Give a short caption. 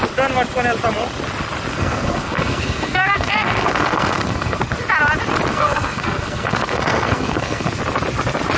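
People talking while riding a motorbike, over a steady rush of wind on the microphone and the bike's running noise.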